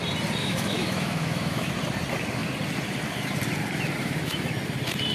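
Footsteps crunching on railway track ballast stones, with a couple of sharper clicks near the end.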